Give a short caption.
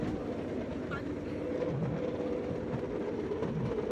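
A passenger vehicle running steadily.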